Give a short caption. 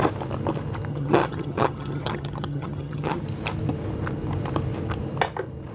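Close-miked chewing and wet mouth sounds of someone eating rice with mashed vegetables and dal, with fingers squishing and mixing the soft rice on a plate. Irregular short clicks and smacks with no rhythm.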